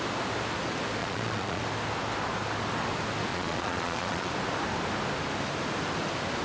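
Steady rush of strong, turbulent wind on the microphone, with a faint low hum underneath from the homemade wind turbine spinning fast.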